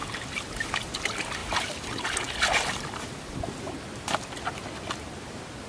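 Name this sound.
water splashing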